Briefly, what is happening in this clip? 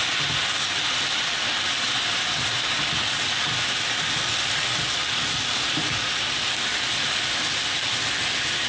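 Raw ground beef sizzling steadily in a hot frying pan while a spatula breaks it up and stirs it.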